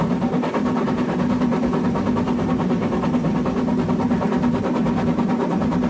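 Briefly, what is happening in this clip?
Narrow-gauge steam locomotive 99 7245, a 2-10-2 tank engine, running under steam, heard close from its front end.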